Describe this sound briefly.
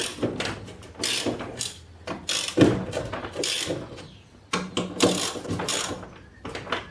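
Socket ratchet clicking in repeated bursts as the bolts holding a mower deck's spindle bearing housing are undone, with knocks and scraping of metal and caked debris on the steel deck between bursts.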